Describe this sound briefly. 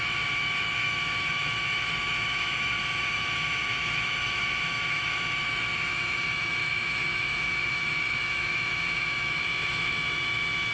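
Helicopter in flight: a steady engine and rotor noise with a high whine held at one pitch throughout.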